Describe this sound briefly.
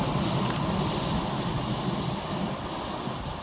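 Class 156 Sprinter diesel multiple unit running away along the line, its low diesel engine drone fading steadily as it goes.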